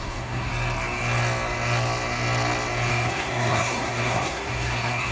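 Outdoor heat pump unit running: the rush of air from its condenser fan over a low hum that pulses about twice a second.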